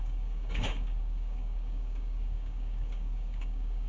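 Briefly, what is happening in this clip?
Steady low hum inside a standing passenger train carriage.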